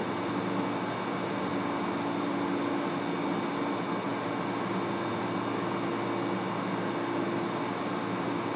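Inside a Fukuoka City Subway 1000N series car: a steady hum of the car's onboard equipment with a few constant tones and no rising motor whine. A short hiss comes near the end.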